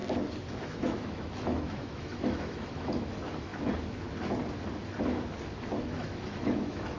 Sound effects > Objects / House appliances
In-home recording of a dishwasher in action. Domestic background material. Recorded on an iPhone 15 using Voice Recorder. No external microphone.
ambient, background, mundane, rhythmic